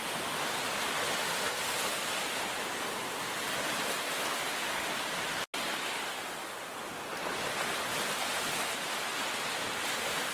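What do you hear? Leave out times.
Small waves breaking on a sandy beach and washing up as foam: a continuous rushing surf that swells and eases gently.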